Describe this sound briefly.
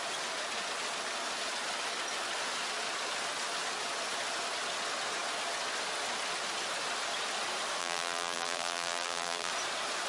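Kubota four-row combine harvester running while it cuts and threshes rice, a steady dense mechanical din of engine and threshing gear.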